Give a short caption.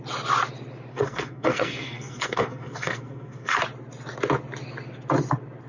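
Paper notebooks being pulled out of a leather notebook cover: a string of short, irregular scrapes and rustles from the handled paper and leather, over a low steady hum.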